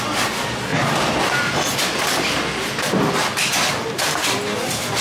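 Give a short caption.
A blade chopping into coconuts.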